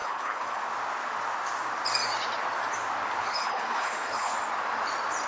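Scattered short, high-pitched animal chirps over a steady background hiss.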